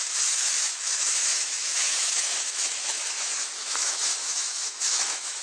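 Continuous crackly rustling in uneven surges, most of it high-pitched.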